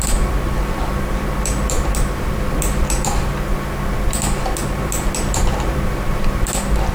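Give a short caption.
Computer mouse clicking: scattered, irregular single clicks as points are picked on screen, over a faint steady electrical hum.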